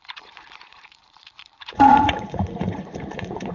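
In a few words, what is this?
chime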